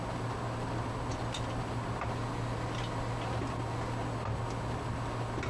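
Irregular small clicks and ticks of a Phillips screwdriver and a spring-loaded cooler screw against the metal of an Intel stock CPU cooler as the screw is worked into place, the loudest about four seconds in. A steady low hum runs underneath.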